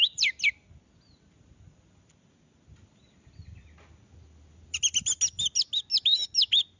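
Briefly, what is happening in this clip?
Orange-headed thrush singing loudly in short phrases of rapid, fast-repeated notes.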